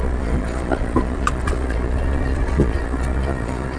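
Scania R440 truck's 13-litre inline-six diesel and road noise while driving, a steady deep rumble heard inside the cab, with a few brief rattles and clicks.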